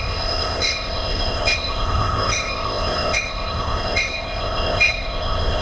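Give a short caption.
Union Pacific diesel locomotives hauling an empty autorack train pass close by.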